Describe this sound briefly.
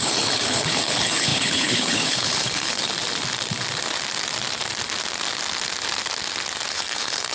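Heavy rain pattering and crackling, with an E464 electric locomotive and Vivalto double-deck coaches rolling past and pulling away.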